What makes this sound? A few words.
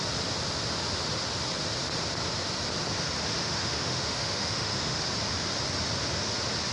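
waterfall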